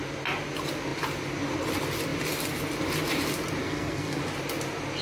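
A steady low hum runs throughout. Over it come a few light clicks and taps, two sharper ones within the first second or so, as a spice jar and a cardboard box of baking soda are handled on a kitchen counter.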